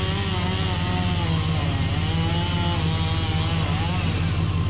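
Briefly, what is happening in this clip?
A chainsaw cutting.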